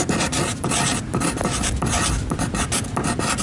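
Heavy rain falling: a steady hiss with irregular sharp taps of single drops striking something close by.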